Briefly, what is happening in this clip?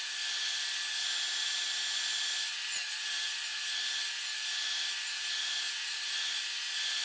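Job-site table saw running steadily with a high whine, its flat-top blade cutting the waste from between dovetail pins in a board pushed across it on a miter-slot jig.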